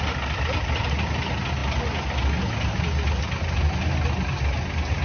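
Vehicle engine idling with a deep, steady low rumble.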